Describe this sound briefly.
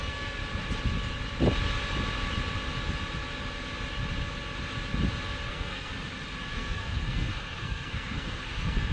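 Tractor engine running steadily, a low rumble with a faint constant whine over it, and a few sharp knocks and clunks.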